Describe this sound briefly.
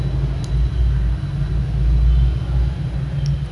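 A low, steady rumble of background noise that swells and fades.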